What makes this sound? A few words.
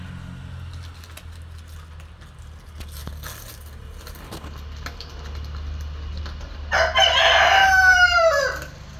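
rooster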